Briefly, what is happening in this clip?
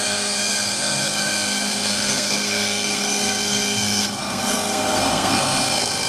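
CNC wood lathe turning a stair leg: the spindle motor's whine and the cutter shaving the spinning wood blank, a steady cutting hiss with several steady tones.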